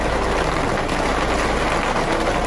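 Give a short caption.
Heavy rain tipping it down: a steady, dense patter of drops.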